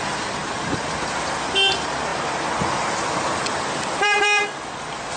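Car horn sounding: a short toot about one and a half seconds in, then a longer, louder double toot about two seconds later, over steady vehicle noise.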